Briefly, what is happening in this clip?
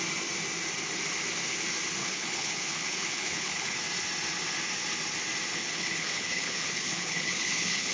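Sawmill saw machinery running steadily: a constant high tone over an even hiss, with no change in level.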